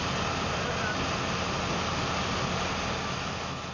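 Steady low engine hum over street noise, as of a van idling, beginning to fade near the end.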